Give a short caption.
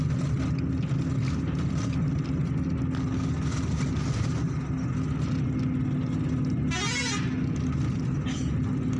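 Engine and road noise heard inside a moving road vehicle, a loud steady low drone.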